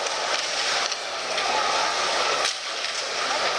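Hockey arena crowd din during live play, a steady mix of spectator chatter and rink noise, with a couple of sharp clicks.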